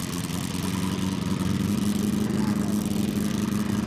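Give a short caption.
Quarter-scale model Bentley BR2 rotary aero engine running just after being started.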